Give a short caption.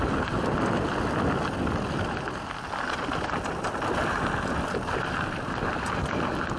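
Mountain bike ridden fast down a dirt and gravel singletrack, heard from a camera on the rider: tyres crunching and the bike rattling over the rough ground, mixed with wind noise on the microphone.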